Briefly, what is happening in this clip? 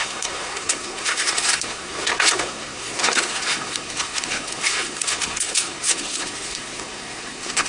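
Blue painter's tape being peeled off a painted wooden post and the used strips handled: faint, scattered rustles and small crackles.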